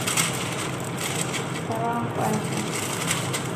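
Paper rustling and crinkling as a sheet is pulled off a roll and handled.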